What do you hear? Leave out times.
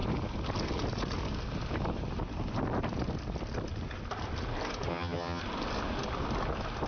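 Wind buffeting the microphone of a mountain bike rider's action camera during a fast trail descent, under tyre noise on dirt and gravel. Frequent short clicks and rattles from the bike run through it.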